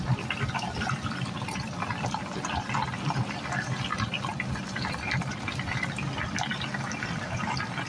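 Breaded chicken pieces deep-frying in hot oil: a steady sizzle with a dense crackle of small pops.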